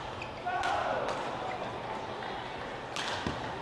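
Badminton rally: several sharp racket strikes on the shuttlecock at uneven intervals, two of them close together near the end, over steady hall ambience.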